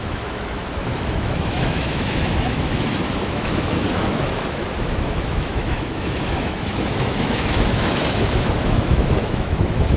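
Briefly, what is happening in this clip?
Ocean surf washing over the jetty rocks in repeated surges, with wind buffeting the microphone.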